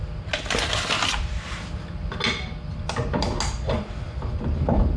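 Metal parts being handled and fitted by hand: irregular clicks, taps and scrapes as a CalTracs traction-bar bracket is worked onto a leaf spring, with a sharp click about two and a half seconds in.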